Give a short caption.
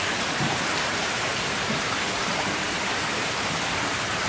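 Steady rush of water splashing into a koi holding tank.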